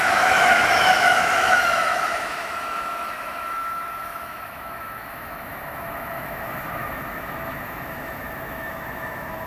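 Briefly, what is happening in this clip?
Amtrak Northeast Regional passenger train hauled by a Siemens ACS-64 electric locomotive passing at speed.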